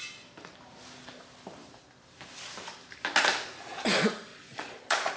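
A tape measure being handled against a glazed ceramic plant stand: a few short scrapes and clinks, the sharpest about three seconds in and near the end.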